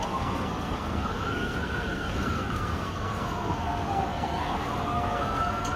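Emergency vehicle siren in a slow wail, rising and falling about every four seconds over steady city street noise. A steady lower tone sounds alongside it in the second half.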